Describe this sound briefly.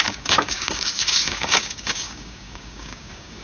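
Hands handling a plastic CD jewel case and its paper booklet.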